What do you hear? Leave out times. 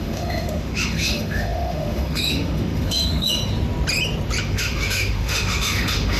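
Rainbow lorikeets screeching.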